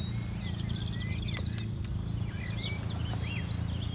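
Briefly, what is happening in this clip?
Small birds chirping over and over in short rising and falling calls, over a steady low hum.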